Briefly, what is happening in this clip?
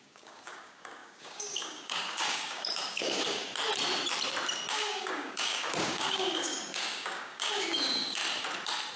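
Table tennis rally: a celluloid-type ball clicking off rubber-covered paddles and the table, many quick hits at uneven spacing.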